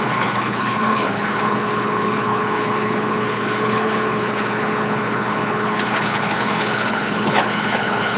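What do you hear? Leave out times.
John Deere 7260R tractor's six-cylinder diesel running steadily under load while pulling a seven-furrow on-land plough.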